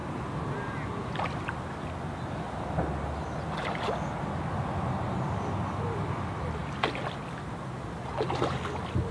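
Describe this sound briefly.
A hooked tench splashing and swirling at the surface while it is played on a feeder rod: a few short, sharp splashes.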